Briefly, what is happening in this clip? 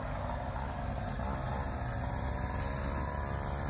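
Mini moto engine running as the little bike rolls across gravel, with a rough wind rumble on the microphone.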